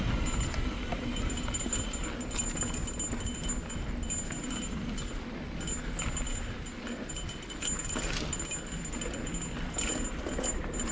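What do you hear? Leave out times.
Full-suspension mountain bike ridden along a dirt trail: tyres rolling over dirt and rock.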